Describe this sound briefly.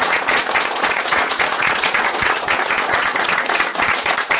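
A small roomful of people applauding.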